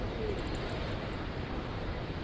Central Station, Munich 德國 - In the station lobby
In the station lobby